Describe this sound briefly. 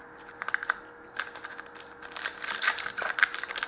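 Hockey trading card pack and cards being handled by hand.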